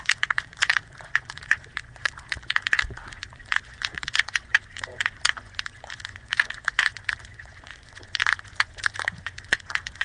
Bayfront Park, Longboat Key, Florida, USA - Bayfront Park
Underwater hydrophone recording of pistol shrimp and soniferous fish off dock in Bayfront Park.